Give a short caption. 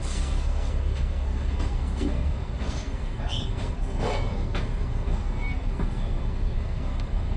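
Double-decker bus engine idling with the bus stationary, a steady low rumble heard from inside the upper deck, with a few short clicks and knocks from the bus.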